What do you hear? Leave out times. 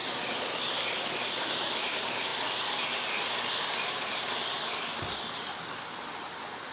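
Model Amtrak passenger train running by on sectional track, its wheels rolling over the rails.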